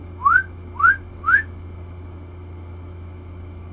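Short rising whistled notes, three in quick succession about half a second apart, stopping under two seconds in, over a steady low hum.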